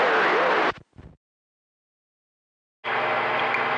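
CB radio receiver hiss with a faint, garbled voice under it, cutting off abruptly about a second in as the squelch closes. After two seconds of dead silence the hiss opens again about three seconds in as another station keys up.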